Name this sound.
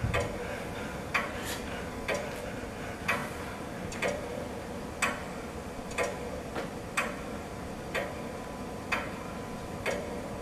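ticking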